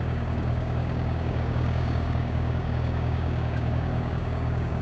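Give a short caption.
Diesel engine of heavy work machinery running steadily.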